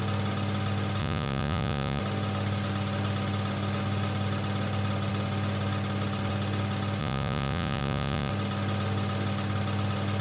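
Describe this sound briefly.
Super 8 film projector running, a steady mechanical hum and whirr with no change in pitch or level.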